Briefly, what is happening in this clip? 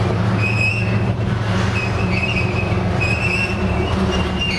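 Tank cars of a long oil train rolling past with a steady low rumble, their wheels letting out repeated short high squeals.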